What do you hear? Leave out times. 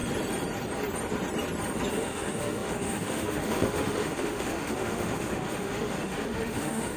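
Bus engine and road noise heard from the driver's cab while driving through traffic, with three brief horn toots.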